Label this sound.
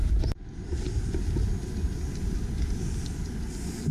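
background noise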